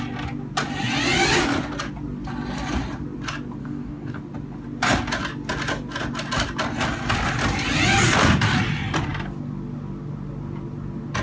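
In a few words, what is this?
RC toy car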